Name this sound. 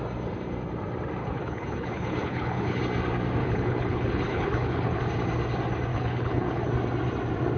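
helicopter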